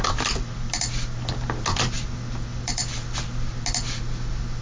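Computer keyboard and mouse clicks: scattered sharp clicks, several in quick pairs, as a colour value is copied and pasted, over a low steady hum.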